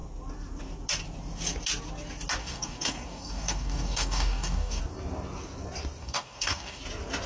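Parrot's beak biting and tearing at a hanging toy of cardboard toilet-roll tubes: about ten irregular sharp clicks and cracks of cardboard, the loudest about one and a half seconds in.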